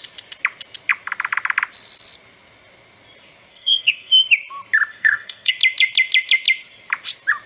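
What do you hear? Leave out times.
Thrush nightingale singing.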